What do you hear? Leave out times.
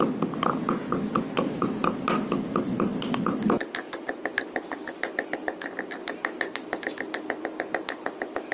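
Small pestle tapping rapidly in a little mortar, pounding green chillies and coriander leaves into a paste.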